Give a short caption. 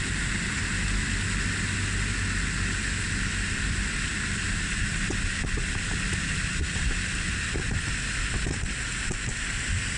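Two mallard drakes fighting.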